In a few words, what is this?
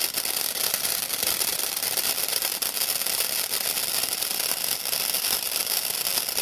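firework fountain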